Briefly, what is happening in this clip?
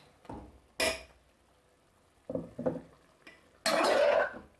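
Steel spoon scraping and clinking against a metal cooking pot while stirring green masala into thick chicken curry. It comes in several short strokes.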